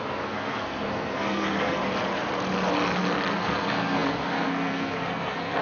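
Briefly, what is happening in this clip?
Two Mustang V8s drag racing: engine sound at the line.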